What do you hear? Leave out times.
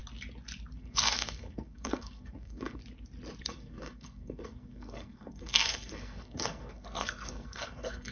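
Close-up crunching and chewing of tortilla chips from loaded nachos: a steady run of small crisp crackles.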